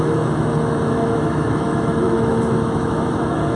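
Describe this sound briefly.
Mobile crane's engine running steadily as its boom is raised.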